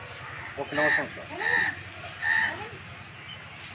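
Birds calling in the background: three short calls a little under a second apart.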